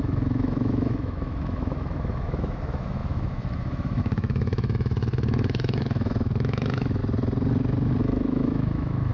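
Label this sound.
motorcycle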